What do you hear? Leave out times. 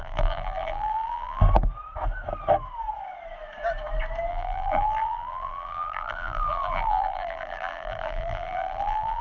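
Several fire-response vehicle sirens wailing at once, their rising and falling tones overlapping.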